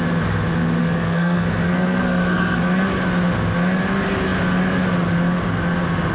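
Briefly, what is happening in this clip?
2000 Ski-Doo Summit 800 snowmobile's two-stroke twin engine running hard under way, its pitch easing up and down a little with the throttle.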